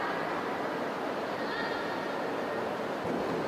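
Steady hall noise with indistinct voices in the background. Near the end come a few dull thumps as the gymnast runs and springs off the sprung floor-exercise mat into a tumble.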